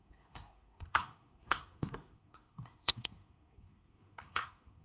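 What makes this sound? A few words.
slime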